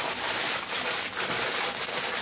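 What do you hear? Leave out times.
Vanilla wafer cookies being crushed by hand inside a plastic bag: an irregular run of plastic crinkling and crunching cookie.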